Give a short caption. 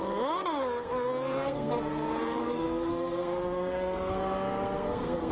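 Motorcycle engine accelerating hard through the gears.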